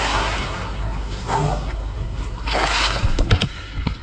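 Water splashing and sloshing as a swimmer strokes through a pool, in surges with each stroke, with a few sharp knocks near the end.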